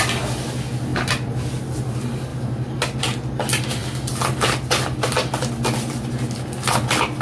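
Tarot cards being shuffled by hand: irregular clusters of quick card clicks and flicks, over a steady low hum.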